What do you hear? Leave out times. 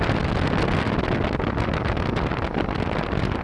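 Wind rushing over the camera microphone on a moving Honda NC700 motorcycle, with the bike's parallel-twin engine running underneath.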